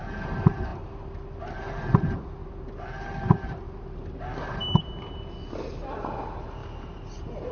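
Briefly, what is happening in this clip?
Tennis balls being struck by a racket during ball-machine practice.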